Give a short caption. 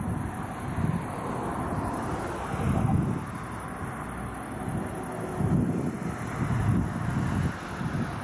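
Wind buffeting the microphone in uneven gusts over a steady hiss of distant motorway traffic.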